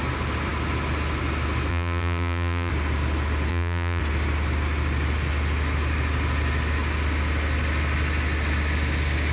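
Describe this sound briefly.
Diesel-powered passenger train idling at the platform with a steady, loud low hum.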